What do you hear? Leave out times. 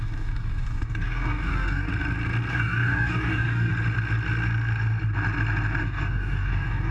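Baja SAE off-road car's single-cylinder Briggs & Stratton engine running hard, heard onboard the moving car.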